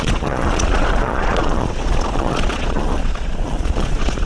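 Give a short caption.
Wind buffeting an action camera's microphone on a fast mountain bike descent, over the rumble of knobbly tyres on a wet dirt-and-gravel trail, with frequent knocks and rattles as the bike hits bumps. The noise eases briefly a few times.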